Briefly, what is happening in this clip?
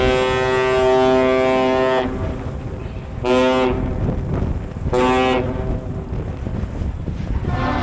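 Ship's horn giving the master's salute.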